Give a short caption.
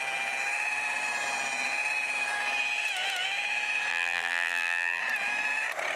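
Electric rotary buffer with a wool pad running against a car's painted door and quarter panel: a steady motor whine that sags in pitch several times as the pad is pressed into the paint. It is compounding old, oxidized single-stage paint on a first pass.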